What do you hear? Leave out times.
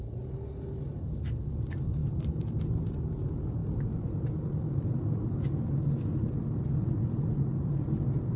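Car cabin road noise and low engine rumble building steadily as the car pulls away from a stop and gathers speed.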